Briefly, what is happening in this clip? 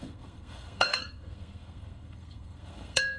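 Metal cutlery clinking against dishes on a dinner table.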